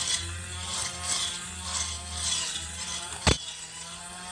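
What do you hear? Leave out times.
Small handheld grass trimmer with a toothed metal blade running steadily, its motor tone dipping and recovering as the blade cuts through clover and grass. A few sharp clicks come as the blade strikes something hard.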